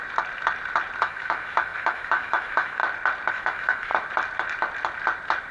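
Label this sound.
ticking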